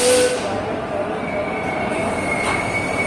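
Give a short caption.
Passenger train coaches rolling slowly alongside a platform, with thin wheel and brake squeals.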